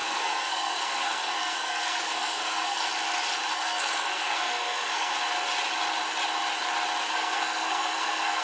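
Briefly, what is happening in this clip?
Drill press running steadily as its twist bit bores through a metal plate, cutting off curled metal shavings.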